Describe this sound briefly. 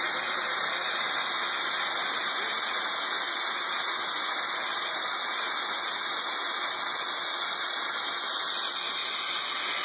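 BOKO RS1V-E vertical milling machine running under power.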